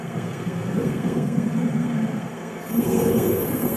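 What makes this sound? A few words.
console display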